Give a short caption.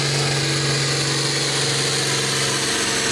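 Farm tractor engine, a green-and-yellow John Deere, running hard at a steady pitch while it drags a weight-transfer pulling sled.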